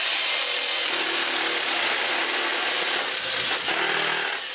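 Cordless reciprocating saw cutting through the rusty exhaust pipe of a diesel VW Jetta to remove the catalytic converter. It runs continuously at full speed, easing off briefly twice near the end.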